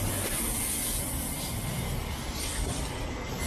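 Steady hiss of a soft-wash spray wand, fed by a 12-volt pump, misting cleaning solution onto a brick wall.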